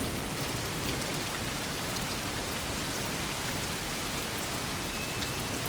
Soundscapes > Nature
Rain and thunder
This was from a storm on 4-24-25 located in the midwest of the USA.
Rain, Thunder, Thunderstorm, Weather, Wind